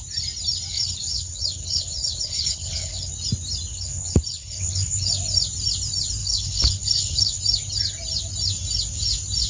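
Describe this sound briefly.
Small birds chirping continuously in a fast, even, high-pitched rhythm, over a low rumble of wind on the microphone.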